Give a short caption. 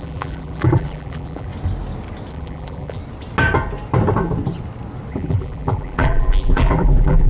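Knocks and thumps of the VanDeny's white housing being handled and lowered over its mounting studs: several separate sharp knocks.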